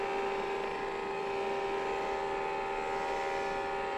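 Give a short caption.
Small electric vacuum cleaner running with a steady, even hum.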